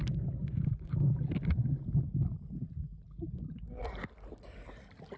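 Muffled sea water sloshing and rumbling over the camera's microphone while it is underwater. A brief splash comes about four seconds in.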